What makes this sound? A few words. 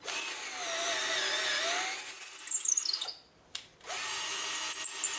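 electric drill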